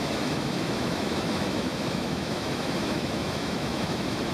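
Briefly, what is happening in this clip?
Small waterfall with water cascading and splashing over large boulders: a steady, unbroken rushing.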